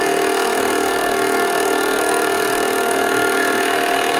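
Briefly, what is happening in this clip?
Vertical milling machine running a 60-degree dovetail cutter through a cast iron gib: a steady machine hum with several held tones under the noise of the cut.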